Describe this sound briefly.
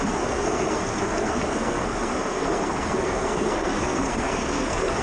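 Shallow creek flowing steadily, an even rushing wash of water.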